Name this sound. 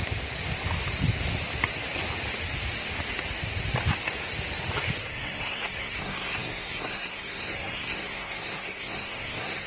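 insects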